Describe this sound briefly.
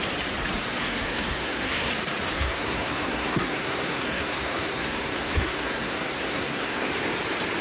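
Steady rush of falling water from a mountain waterfall, with a few sharp taps and brief rustles over it.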